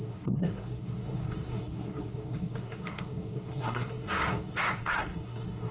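A sharp knock with a short low ring, then about four seconds later three quick rasping squeaks, as a cordless drill fitted with a threaded steel bar as a home-made centrifuge is handled and adjusted; the drill's motor is not running.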